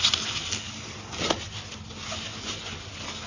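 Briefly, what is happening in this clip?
Soap-foam-soaked car sponges being squeezed and kneaded by hand: a steady wet crackling and squelching.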